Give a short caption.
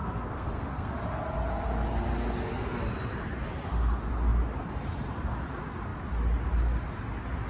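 Downtown street traffic: a steady hum of cars on a wide multi-lane road.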